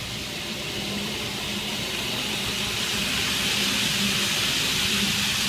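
N-scale Fleischmann ICE 1 model train running on the layout track, its wheels and motor making a hiss that grows louder from about one and a half seconds in as it comes closer, over a faint low hum.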